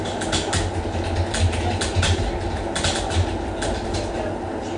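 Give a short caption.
Typing on a computer keyboard: irregular keystroke clicks.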